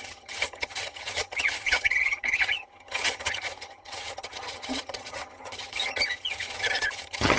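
Plastic mailer bags and thin plastic wrappers rustling and crinkling as clothes are unpacked by hand, in irregular bursts.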